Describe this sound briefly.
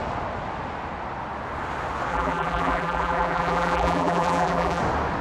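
Road traffic.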